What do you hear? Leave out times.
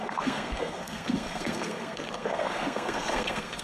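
A canoe being paddled across calm water: soft splashes and drips from the paddle strokes.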